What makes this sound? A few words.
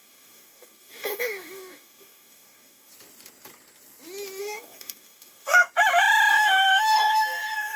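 rooster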